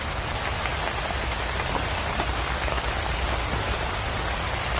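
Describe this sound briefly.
Steady rain falling.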